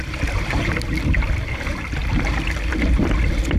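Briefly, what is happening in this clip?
Wind buffeting a deck-mounted camera's microphone over water rushing and slapping against a sailing dinghy's hull under sail in chop. There are frequent irregular thumps as the hull meets the waves.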